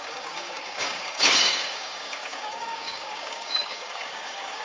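Roller-chain and sprocket drives of a log-sorting conveyor running, with a steady mechanical rattle and clatter. A loud, sharp clank comes about one and a half seconds in.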